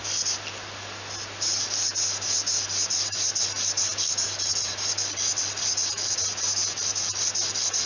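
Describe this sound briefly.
Mercator knife blade stroked rapidly back and forth across 5000-grit sandpaper on a block, a rhythmic scratchy hiss as the edge is resharpened to shaving sharpness.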